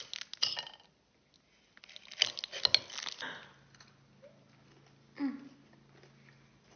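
Biting and chewing a Cadbury Double Decker chocolate bar, its crispy cereal layer crunching in a dense run of crackles about two and a half to three and a half seconds in, then quieter chewing and a short 'mm'.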